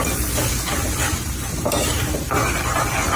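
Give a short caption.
Metal slotted spatula stirring and scraping a sizzling spice paste (masala) in a metal karahi, with a few sharp knocks of the spatula against the pan. The masala is being fried down (bhuna).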